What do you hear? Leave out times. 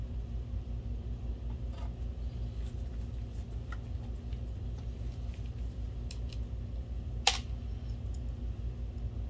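Screws being driven into a projector's sheet-metal chassis with a hand screwdriver: a few scattered sharp clicks.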